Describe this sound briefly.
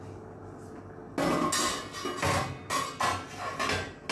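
Stainless steel steamer pot and insert clanking.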